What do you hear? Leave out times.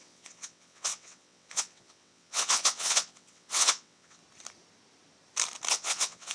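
Plastic layers of a C4Y 3x3x5 cuboid twisty puzzle clicking and rattling as they are turned quickly by hand.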